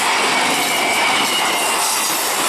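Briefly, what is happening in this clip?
EMU local train passing close at speed, wheels rumbling over the rails with a high squeal from the wheels on the curve.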